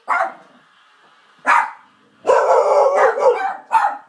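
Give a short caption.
A husky-type dog barking.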